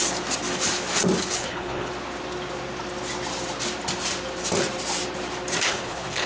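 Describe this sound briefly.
Rustling and handling of packing material inside a cardboard shipping box with a styrofoam cooler liner, with a few sharper knocks and scrapes.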